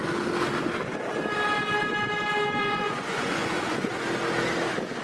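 City street traffic noise with vehicle horns. One horn is held for about a second and a half in the middle, and shorter, lower horn notes sound before and after it.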